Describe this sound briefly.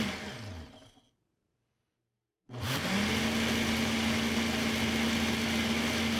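Ninja Smart Screen blender running its preset Smoothie program on a cup of frozen-fruit smoothie, pulsing.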